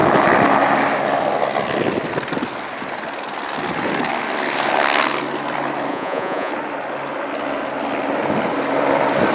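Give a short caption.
Airbus AS350 Ecureuil helicopter flying low, its turbine engine and main rotor running steadily.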